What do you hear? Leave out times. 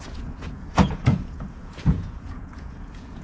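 A few sharp knocks and clunks over a steady low rumble, ending in a louder run of clattering knocks.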